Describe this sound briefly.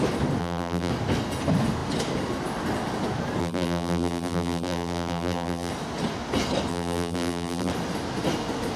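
Bogie hopper wagons of an aggregate train rolling past, their wheels clicking steadily over the rail joints.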